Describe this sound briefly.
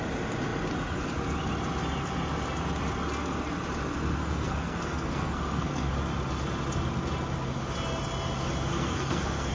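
Six-cylinder engine of a 1929 Oakland American 6 running steadily as the car drives along, with a faint whine that drifts in pitch.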